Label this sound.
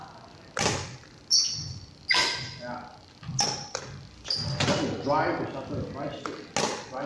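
badminton racket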